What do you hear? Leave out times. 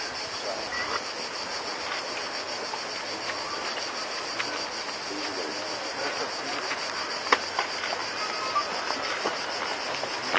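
Cicadas keep up a steady, high-pitched, finely pulsing drone.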